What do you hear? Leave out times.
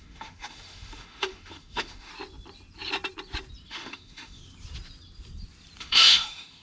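Plastic and metal parts of a portable camping gas grill being handled and fitted together: repeated clicks, knocks and scraping rubs.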